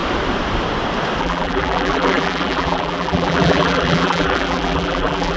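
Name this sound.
ocean waves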